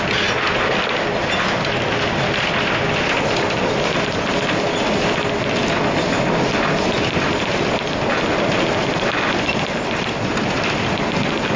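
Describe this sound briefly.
Streetcar #553 running along its track, heard from inside its wooden passenger cabin: a steady rumble of wheels on the rails with frequent clicks and rattles.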